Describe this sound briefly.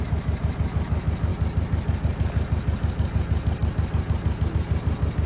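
A small tour boat's engine running steadily while under way.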